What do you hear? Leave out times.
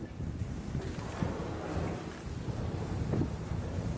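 Wind buffeting the camera's microphone and skis scraping over groomed snow, the noise swelling and fading in repeated surges.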